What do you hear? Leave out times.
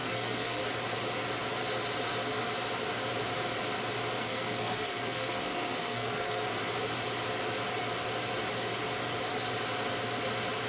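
CNC router spindle running steadily as its bit engraves a pattern into a plexiglass sheet: an even, loud hiss with a low hum and a few held tones.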